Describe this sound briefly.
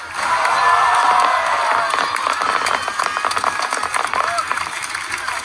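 Fireworks display with dense, irregular crackling from the bursting shells, over a crowd's voices.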